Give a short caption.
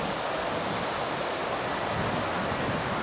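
Steady hiss of waves breaking and washing on a sandy shore.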